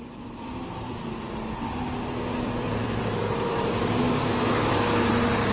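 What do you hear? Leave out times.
A motor vehicle passing close by on the road.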